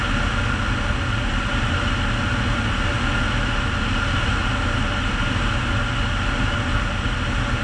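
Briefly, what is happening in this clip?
Air Tractor AT-502XP crop duster's turboprop engine and propeller running steadily in flight, heard from inside the cockpit as a loud, even drone: a low rumble with a steady high whine over it.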